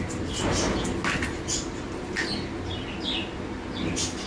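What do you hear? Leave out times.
Scissors snipping through wet raw goat tripe: a run of short, crisp snips with wet handling sounds between them and a few short high squeaks.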